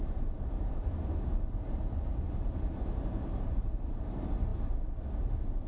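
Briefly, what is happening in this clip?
Road noise and a deep engine and tyre rumble inside a moving car, recorded by its dashcam.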